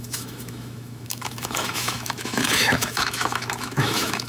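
Clear plastic toy packaging and its cardboard backing crinkling and crackling as they are handled, beginning about a second in and growing busier toward the middle.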